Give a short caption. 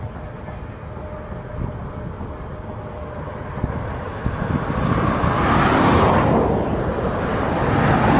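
Freight train of car-carrier wagons rolling past on the rails.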